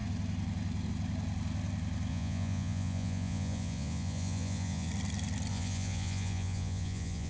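North American T-6 Texan's nine-cylinder Pratt & Whitney R-1340 radial engine running at taxi power as the plane rolls along the grass, a steady low rumble. Propeller hiss grows brighter as it passes closest, about four and a half to six and a half seconds in.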